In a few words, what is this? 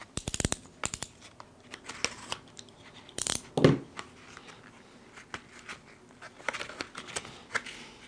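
blister pack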